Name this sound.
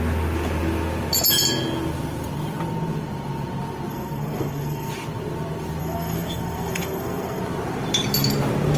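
impact wrench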